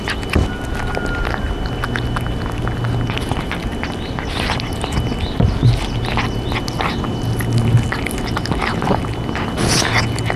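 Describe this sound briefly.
Tabby cats eating flakes of boiled carp right beside a microphone: wet chewing, lapping and smacking with irregular small clicks of teeth and tongue.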